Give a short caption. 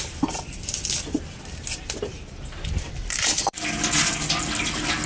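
Light clicks and scrapes of garlic being peeled and cut with a knife on a clay plate.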